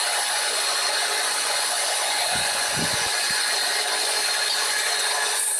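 Charcoal melting furnace burning hard around a crucible, a steady hiss of air through the glowing coals, with a few dull thumps about two and a half seconds in.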